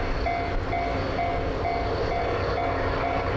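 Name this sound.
train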